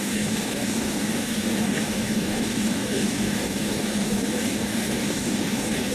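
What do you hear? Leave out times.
Steady, even rushing noise with a constant low hum underneath.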